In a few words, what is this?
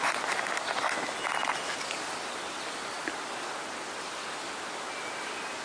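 forest ambience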